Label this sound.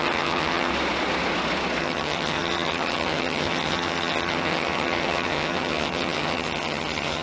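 truck engine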